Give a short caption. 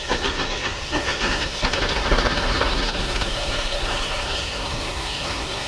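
Southern Railway Battle of Britain class three-cylinder steam locomotive climbing a steep gradient under heavy load.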